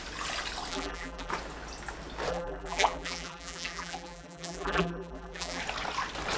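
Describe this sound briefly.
Kitchen sink tap running onto rubber kitchen gloves as they are rinsed and scrubbed in a plastic basin of soapy water.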